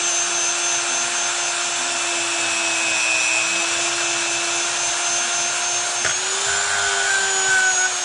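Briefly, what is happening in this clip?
Handheld high-speed rotary tool spinning a rubber abrasive wheel against the rusty steel braking surface of a motorcycle brake drum, a steady whine whose pitch wavers slightly as the wheel is worked back and forth: grinding the rust off the drum.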